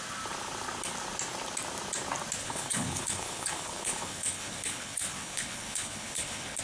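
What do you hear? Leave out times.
Maine Coon kittens about four weeks old.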